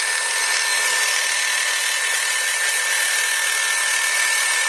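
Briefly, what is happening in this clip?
Small bandsaw running and cutting a thin wooden spatula blank along a curved line: a steady sawing noise with a high whine.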